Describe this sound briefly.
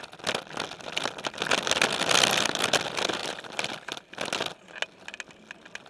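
Mountain bike riding over a dirt singletrack: knobby tyres rolling on dirt and gravel with the bike's frame and drivetrain rattling over bumps, picked up through a frame-mounted camera. The noise rises and falls with the terrain.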